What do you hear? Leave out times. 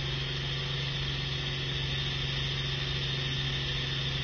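Steady drone of a small helicopter's engine and rotor, heard from inside the cabin.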